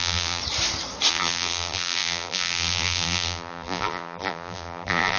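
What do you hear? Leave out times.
Gloved hands scraping and rustling dry leaf litter and soil while working an aluminium Sherman live trap down flat against the ground, in a series of rough swishes.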